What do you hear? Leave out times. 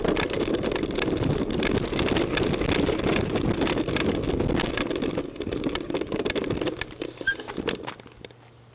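Mountain bike riding fast down a rough dirt trail: wind rushing over the mounted camera's microphone, with constant rattling and many knocks from the bike over bumps and roots.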